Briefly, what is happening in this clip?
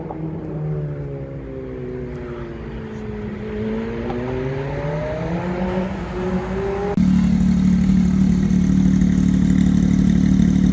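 A Ferrari V8 accelerates away, its pitch climbing and dropping back at each gear change.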